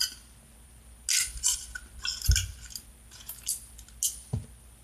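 A foil cupcake liner crinkling and clicking in short bursts as it is handled, with a soft thump about halfway through.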